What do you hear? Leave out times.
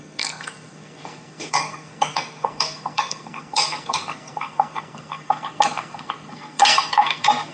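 Matcha latte being made at a kitchen counter: glass and utensils clinking and tapping again and again, with liquid poured into a glass. A faint low hum runs under the first two thirds.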